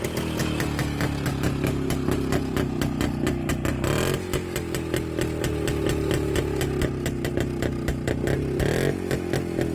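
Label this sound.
motorcycle engine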